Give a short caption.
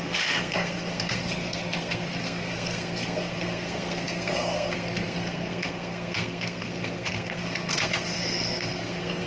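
Steady low electrical hum with scattered sharp clicks and light taps as a circuit board is set into a metal DVR chassis and a screwdriver is handled.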